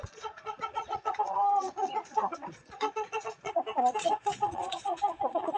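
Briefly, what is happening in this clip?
A flock of chickens clucking busily and continuously.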